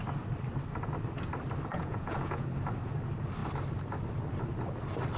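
Small boat's motor running steadily at low speed, with scattered light clicks and a sharper knock about two seconds in.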